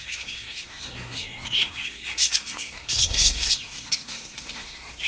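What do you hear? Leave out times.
A flock of caged budgerigars chirping and chattering, many short high calls overlapping continuously. A few low thumps come in among them.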